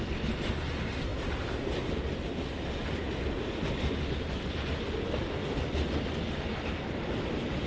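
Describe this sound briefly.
Long container train of loaded flat wagons, hauled by a Siemens Vectron electric locomotive, rolling past at speed with wheels clattering over the rail joints.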